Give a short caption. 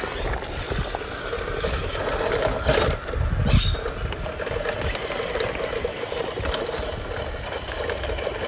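Small electric motor and gearbox of 1:16-scale RC trucks whining steadily as they crawl over dirt and rocks.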